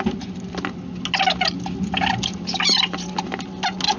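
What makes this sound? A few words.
rubber gloves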